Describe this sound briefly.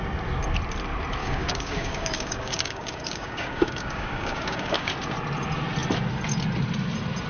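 Keys jangling and small clicks and knocks as someone gets into a car, over a low vehicle rumble.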